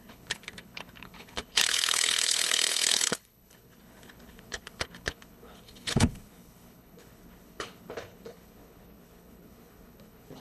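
Impact wrench running in one burst of about a second and a half on an 18 mm starter bolt in the transmission housing, loosening it. Scattered clicks of the tool and socket on metal, with one heavier knock a few seconds later.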